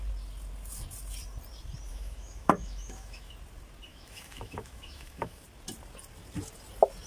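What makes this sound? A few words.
frying pan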